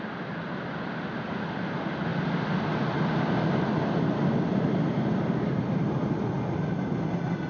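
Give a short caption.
Freight train hauled by a VL80K electric locomotive approaching and rolling past.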